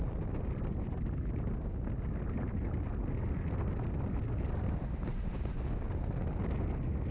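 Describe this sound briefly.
Airflow of a hang glider in flight buffeting the microphone of a glider-mounted camera: loud, steady wind noise, heaviest and deepest in the low end.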